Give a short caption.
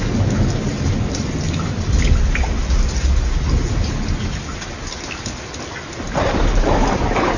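Steady rain with thunder rolling through it.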